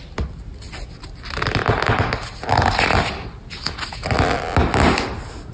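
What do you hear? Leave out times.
Book pages being handled and turned, with a few short, faint paper rustles.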